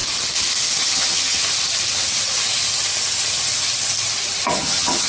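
Chopped onions sizzling steadily in hot oil in a kadai, just after being tipped in, with a couple of short knocks near the end.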